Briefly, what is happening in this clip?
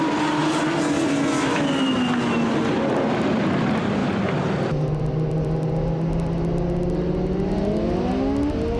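Legends race cars running on the track as heard from the grandstand.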